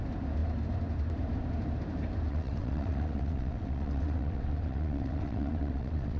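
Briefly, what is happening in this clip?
Steady low rumble of a moving truck's road and wind noise, picked up by a camera mounted high on the truck's roof.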